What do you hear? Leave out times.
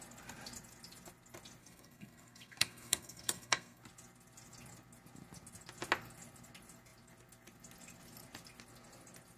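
Precision screwdriver working a tiny screw out of a laptop screen's mounting bracket.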